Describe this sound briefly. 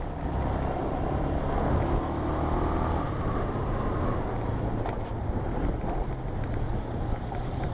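Hartford Leopard 220 cc cruiser motorcycle's carbureted engine running while under way, over a steady rush of road and wind noise.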